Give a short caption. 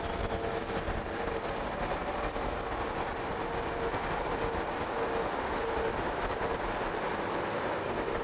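Hitachi Zaxis hydraulic excavator's diesel engine running under load while digging.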